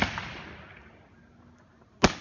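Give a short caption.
Aerial firework shells bursting.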